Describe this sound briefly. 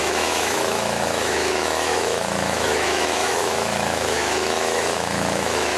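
Chainsaw engine running steadily without revving.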